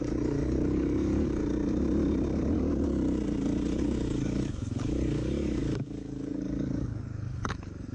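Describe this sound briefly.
Enduro dirt bike engine running hard off-road, the revs rising and falling as the rider works the throttle, with a few sharp knocks from the terrain.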